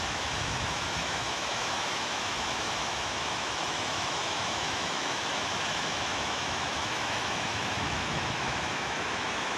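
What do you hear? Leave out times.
Small sea waves breaking and washing up onto a sand beach: a steady surf.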